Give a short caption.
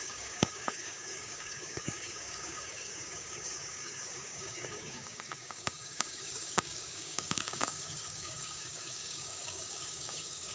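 Steady rush of running water.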